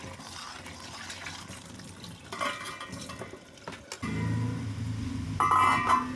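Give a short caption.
Steel ladle stirring and scraping a thick frying masala with peas in a metal kadai: steady sizzling with frequent quick clicks and scrapes of metal on metal.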